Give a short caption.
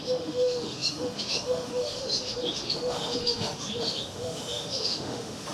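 Barn swallows twittering at the nest: a busy stream of short, high chirps.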